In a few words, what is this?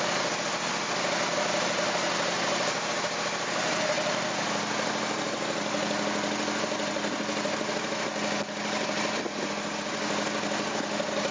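motorcycle engine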